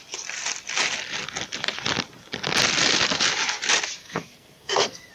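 Plastic bag of crushed crackers crinkling as it is handled and tipped. The crackling comes in uneven bursts, the loudest about two and a half seconds in, with a short quiet gap near the end.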